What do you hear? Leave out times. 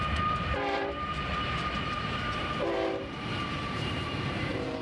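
Union Pacific double-stack container train passing, its cars rolling by with a steady low rumble and a steady high squeal.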